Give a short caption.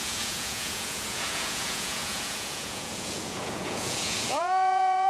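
High-pressure water jet spraying from a hand-held lance, a steady hiss.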